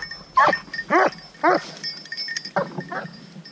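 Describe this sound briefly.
Hunting dog barking at a shot wild boar, baying it as it did while holding the boar before the shot.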